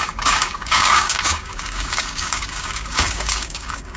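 Gritty potting mix crumbling off a succulent's root ball and pattering onto a tray as long metal tweezers rake through it, with small scratches and clicks and one sharp click a little after three seconds in.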